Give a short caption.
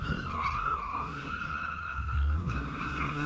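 Car drifting, its tyres squealing almost without a break while the engine's revs climb and drop again and again. Heard from inside the cabin.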